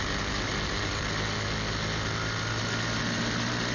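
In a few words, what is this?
kart engine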